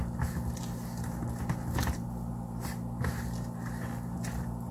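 Hands squeezing and pressing soft bread dough through flour in a plastic bowl, working the water into the flour: irregular soft squishes, scrapes and light knocks against the bowl. A steady low hum runs underneath.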